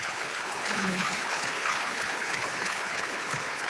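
Audience applauding steadily, a dense even patter of many hands clapping.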